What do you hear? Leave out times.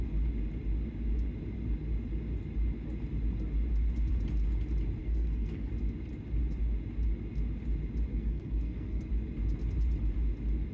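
Cabin noise of a Boeing 737-800 taxiing: a steady low rumble from its CFM56 engines at taxi power and the airframe rolling along, with a faint steady high tone above it.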